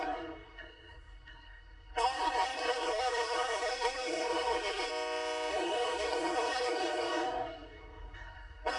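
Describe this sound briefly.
A BNSF diesel locomotive's multi-tone air horn sounds the grade-crossing signal: long, long, short.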